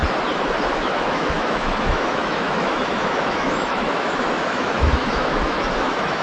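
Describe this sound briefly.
Forest ambience: a steady, even rushing noise, with a few faint high chirps and occasional soft low bumps.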